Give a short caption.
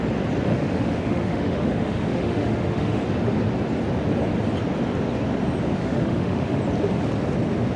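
Steady rushing of water pouring through a dam's open floodgates and the fast current below it, mixed with wind on the microphone.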